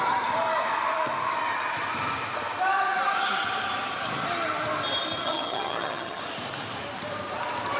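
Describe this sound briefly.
Table tennis balls clicking off bats and the table in rallies, over a steady babble of many voices in a sports hall.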